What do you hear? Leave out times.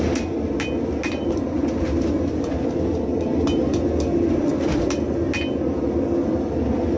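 Hand hammer striking red-hot spring steel held in tongs on an anvil, forging a straight razor blade: runs of sharp strikes with pauses between.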